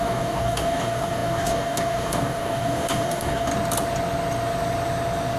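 Refrigeration condensing unit running with a steady hum, under a few light, scattered clicks as the suction service valve stem is turned to its back seat.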